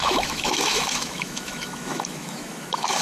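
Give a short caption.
Water splashing at the shoreline as a hooked bass thrashes while it is landed by hand.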